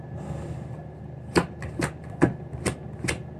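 A deck of tarot cards being shuffled by hand. After about a second and a half comes a run of soft, quick, irregular clicks as the cards slip and snap against one another.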